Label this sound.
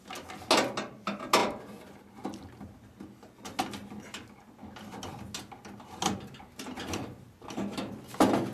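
furnace brackets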